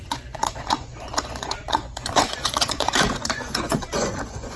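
Fingers tearing open a cardboard advent calendar door and prying out a small plastic-packed miniature: an irregular run of sharp clicks, taps and crinkles, loudest about two and a half and three seconds in.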